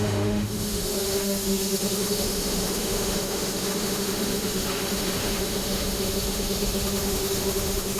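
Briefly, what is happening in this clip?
Quadcopter's motors and propellers droning steadily in flight, a loud whine with a hum underneath, heard from the onboard camera.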